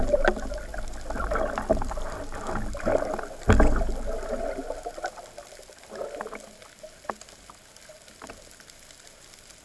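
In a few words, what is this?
underwater water noise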